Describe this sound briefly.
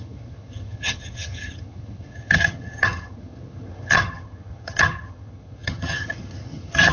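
Kitchen knife slicing and dicing a red onion on a wooden cutting board: the blade knocks against the board in sharp, irregularly spaced cuts.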